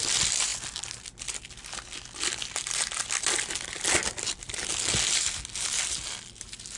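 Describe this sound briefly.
Foil trading-card pack wrappers crinkling and crumpling in repeated bursts as packs are ripped open and handled.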